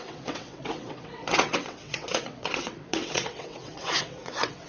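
Handling noise: a run of about a dozen short, uneven scratchy rustles and scrapes, as of something being rubbed or rustled close to the microphone.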